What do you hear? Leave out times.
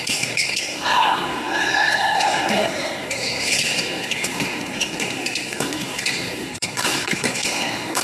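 Badminton rallies.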